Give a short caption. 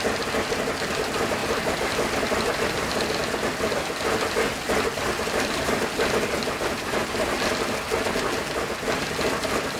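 The left engine of an Ilyushin Il-14T, a Shvetsov ASh-82T 14-cylinder twin-row radial, running steadily and loudly with its propeller turning.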